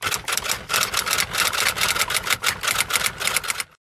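Typing sound: quick, uneven key clicks, about eight a second, running for most of four seconds and then stopping abruptly.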